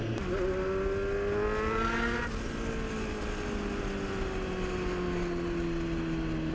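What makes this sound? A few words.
motorcycle engine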